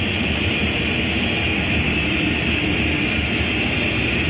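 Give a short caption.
Automatic car wash equipment running: a loud, steady rush of noise that holds without a break.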